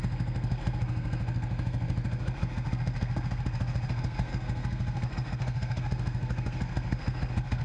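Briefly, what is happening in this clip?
Yamaha Sniper 155R's single-cylinder engine idling steadily through a plug-and-play UMA Racing aftermarket exhaust.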